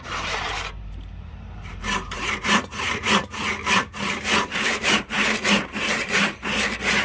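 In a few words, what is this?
hand saw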